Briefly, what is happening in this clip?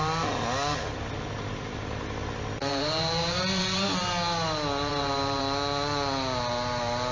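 Chainsaw running in the hands of a climbing arborist high on a tree trunk.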